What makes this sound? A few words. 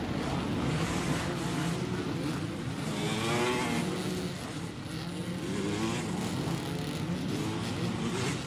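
dirt bike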